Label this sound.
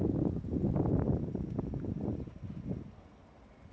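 wind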